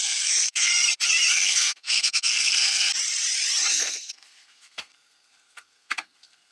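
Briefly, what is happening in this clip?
Power drill boring a hole into a wallpapered wall.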